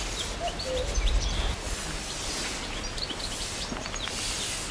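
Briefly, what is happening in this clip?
Small birds chirping and trilling in the reeds.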